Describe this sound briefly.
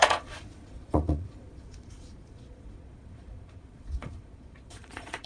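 Metal parts of a Stanley No. 8 plane's frog clinking and knocking as they are handled and set down on a bench, with short rubbing and handling noises. The sounds come in short clusters with quiet gaps between.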